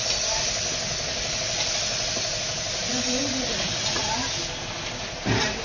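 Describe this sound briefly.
Compressed-air paint spray gun hissing as it lays the final clear lacquer coat on a car body.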